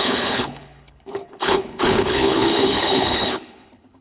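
Cordless ratchet with a Torx bit running, backing out the Torx bolts of a snowmobile's belly-pan access panel. One run stops under a second in, then a short blip, then a second run of about a second and a half.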